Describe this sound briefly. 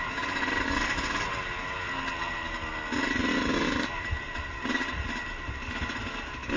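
Dirt bike engine running while being ridden off-road, its pitch rising and falling over and over with throttle changes, with scattered knocks and rattles from the bike on the rough trail.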